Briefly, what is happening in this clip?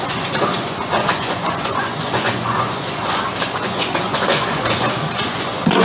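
Clear plastic fish-shipping bag crinkling and rustling as hands handle it.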